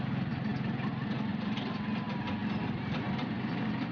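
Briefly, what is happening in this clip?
Motor vehicle engine running steadily close by, a low, even drone with no break.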